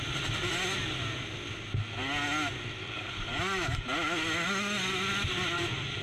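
KTM 125 two-stroke motocross engine at race pace, revving up and dropping off again and again as the rider works the throttle and gears. A couple of sharp knocks cut through, the clearest about two seconds in.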